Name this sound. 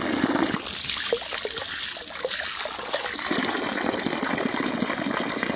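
water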